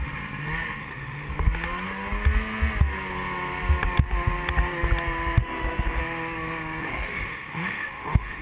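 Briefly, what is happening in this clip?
Snowmobile engine running under the rider, its pitch climbing and falling again and again as the throttle is opened and eased off.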